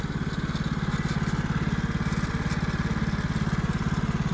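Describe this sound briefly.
Small gasoline engine of a Norwood LM29 portable band sawmill, just pull-started and running steadily.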